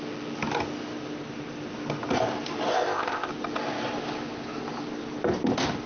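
Sodrtek FX50 soldering fume extractor fan running with a steady hum. A brief rustle comes a couple of seconds in, and a cluster of sharp clicks and knocks of handling comes in the second half.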